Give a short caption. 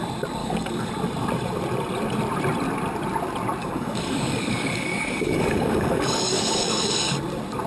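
A scuba diver breathing through a regulator, heard underwater through the camera housing.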